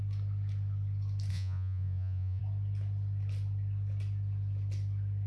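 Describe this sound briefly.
A Chinese alligator crunching a crayfish in its jaws.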